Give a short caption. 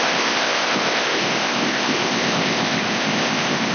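Floodwater of a river in spate churning through the boil below a dam's outflow: a loud, steady rush of turbulent water.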